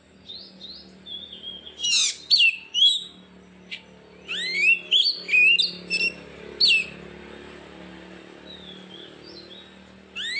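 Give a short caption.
Oriental magpie-robin (kacer) singing loudly in bursts of sharp, rising whistled notes, grouped into phrases with short pauses between them, over a low steady background hum.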